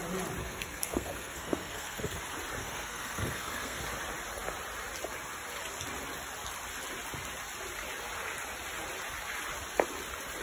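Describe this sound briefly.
Steady patter of water drops falling at a rock-cut mine entrance, with scattered sharper individual drips.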